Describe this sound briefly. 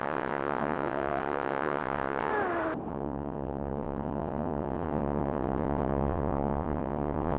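Steady rush of whitewater in a shallow, rocky river rapid, heard from a kayak running it.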